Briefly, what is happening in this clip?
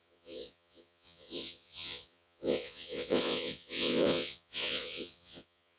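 Oil palm fronds being cut and pulled down with a long-poled harvesting sickle (egrek).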